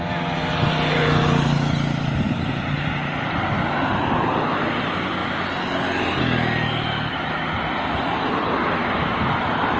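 Motorcycles and cars passing close by on the road, engine hum over tyre noise; one vehicle goes by about half a second in and another around five and a half to six and a half seconds in.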